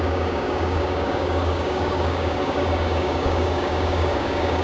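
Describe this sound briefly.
Induction cooktop running under a pot of water.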